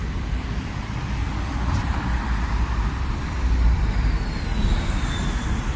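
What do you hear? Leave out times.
City street traffic.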